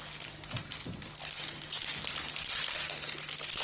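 Foil trading-card pack wrapper crinkling as it is torn open and the cards are slid out, in irregular crackly bursts that grow busier in the second half.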